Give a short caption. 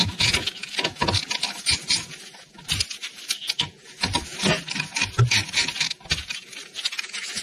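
Irregular metallic clicks and scraping of a 7 mm Allen tool being fitted to and turned in a brake caliper's guide bolts as they are undone.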